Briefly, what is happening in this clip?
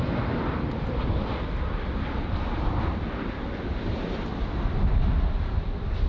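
Airbus A350-900 airliner's Rolls-Royce Trent XWB jet engines at close range as it lands.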